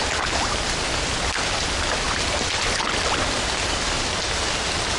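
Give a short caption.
Steady rain hiss, with short sharp clicks and rustles scattered through it about a dozen times.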